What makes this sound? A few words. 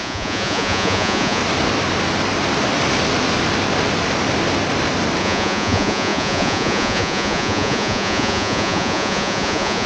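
waterfall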